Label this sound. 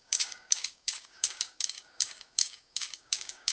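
brace extension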